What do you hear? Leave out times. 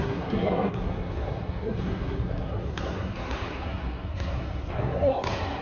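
Badminton rackets striking the shuttlecock in doubles rallies: many sharp hits scattered through the play, with players' voices echoing in a large sports hall.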